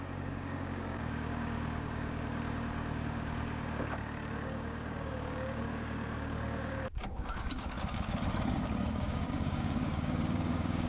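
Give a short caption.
JCB backhoe loader's diesel engine running under hydraulic load, its note stepping up and down as the arm works the concrete rubble.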